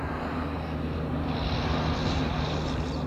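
Distant drone of the approaching 1938 NSW rail motor 402's twin GM 6-71 diesel engines, a steady low hum that grows slightly louder, with a rising hiss of wheel and rail noise from about halfway.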